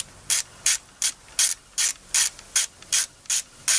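Double-headed stubby ratchet running a bolt down on a lawnmower's air filter housing, its pawl clicking in a short run on each back-stroke. The strokes come in a steady rhythm, about twelve of them, roughly two and a half a second.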